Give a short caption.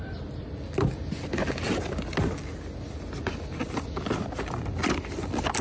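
Packaging being handled: crinkling plastic wrap and cardboard give an irregular run of crackles and clicks.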